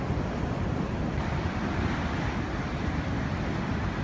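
A steady rush of wind and moving floodwater, with wind rumbling on the microphone.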